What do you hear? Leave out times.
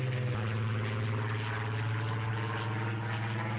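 Supermarine Spitfire's Rolls-Royce V12 piston engine droning as the aircraft flies past.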